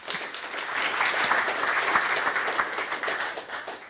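Audience applauding: the clapping swells over the first second, holds, then dies away near the end.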